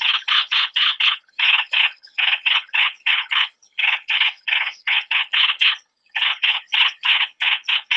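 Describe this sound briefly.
Yellow-vented bulbul calls played as a bird-lure recording.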